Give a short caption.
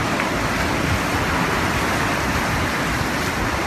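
Ocean surf washing and breaking against black lava-rock sea stacks, a steady rushing.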